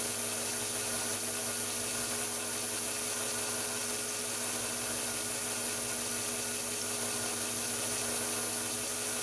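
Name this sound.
metal lathe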